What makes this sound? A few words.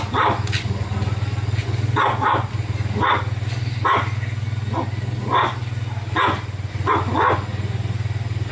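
dog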